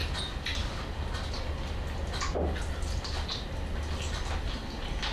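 Two people eating chicken drumsticks with their hands: wet chewing, lip smacks and small clicks against plates, with one short falling vocal sound about two seconds in, over a steady low hum.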